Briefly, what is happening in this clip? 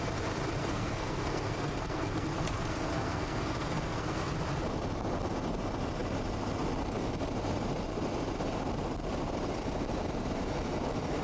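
Steady engine and tyre noise from inside a vehicle cruising on a highway, a constant low rumble with road hiss.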